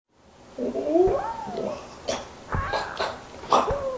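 Wordless cries that slide up and down in pitch, with several sharp knocks between them, fading in from silence.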